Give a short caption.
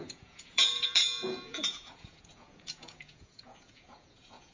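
Stainless steel bowls clinking and knocking, with water splashing as curry leaves are lifted out of a bowl of rinsing water.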